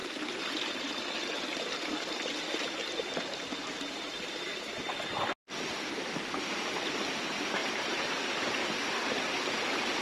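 Stream water flowing with a steady rush. The sound drops out for an instant about five seconds in and then carries on.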